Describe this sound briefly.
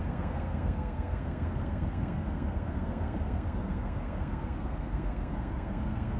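Steady low rumble of a ship's diesel engine running.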